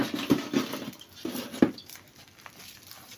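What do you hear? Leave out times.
A large metal cooking pot being carried and set down on a charcoal stove: irregular scuffs and handling noises.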